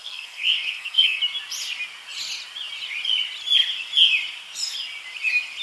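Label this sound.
bird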